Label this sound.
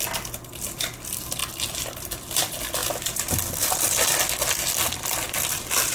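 plastic sleeve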